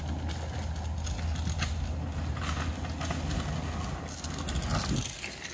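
Kick scooter wheels rolling over rough asphalt close by, a steady low rumble that drops away a little over four and a half seconds in as the scooter passes.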